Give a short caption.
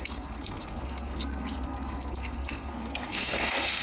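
Ice crackling and snapping in many small irregular clicks as a hand works a sheath of ice on a drainpipe.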